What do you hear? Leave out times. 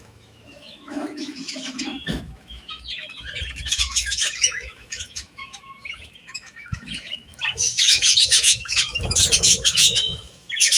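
A flock of budgerigars chattering and chirping in bursts, with quieter gaps between.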